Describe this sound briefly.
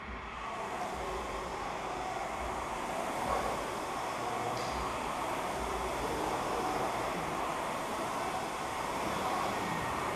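Several air-resistance rowing machines being rowed at once: their flywheel fans make a steady rushing whoosh.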